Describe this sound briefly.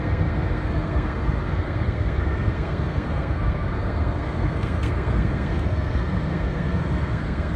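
Steady airport apron noise.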